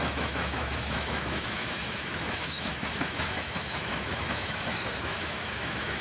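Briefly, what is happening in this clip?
Loaded covered hopper cars of a heavy potash train rolling past close by: a loud, steady rush of steel wheels on rail with a fast, continuous clatter of wheels over the track.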